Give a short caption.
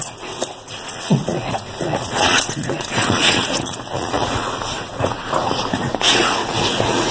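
A small curly-coated dog licking and nuzzling a person's face up close in an excited greeting: faint, irregular wet licks and the rustle of fur against the microphone.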